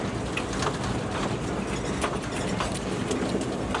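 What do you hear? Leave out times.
Narrow-gauge passenger train carriage running along the track: a steady rumble with frequent wheel clicks.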